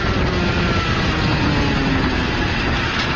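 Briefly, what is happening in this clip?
Two-stroke kart engine heard onboard, its pitch climbing on the straights and falling away under braking into the corners, over and over.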